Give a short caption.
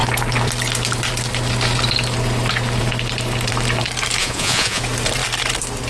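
Eggs frying in oil in a rectangular egg pan on an induction cooktop.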